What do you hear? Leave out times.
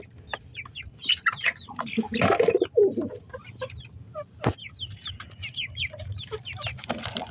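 Hens clucking and pigeons cooing, mixed with quick high chirps from other cage birds.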